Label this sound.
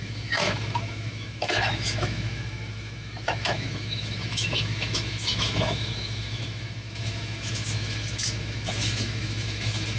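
handling clicks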